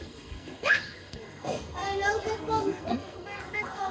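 Children's voices at a playground, with one short, sharp high-pitched cry about a second in, then chatter.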